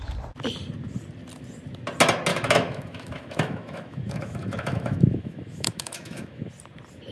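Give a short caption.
A screwdriver backing out the screws on the sheet-metal cabinet of an outdoor air-conditioner condenser unit.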